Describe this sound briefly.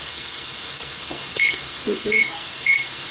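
Electric range's keypad beeping as its buttons are pressed to set a one-minute timer.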